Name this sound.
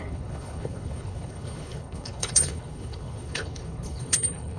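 end link hardware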